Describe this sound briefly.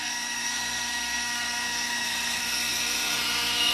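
Radio-controlled scale Schweizer 300 model helicopter hovering.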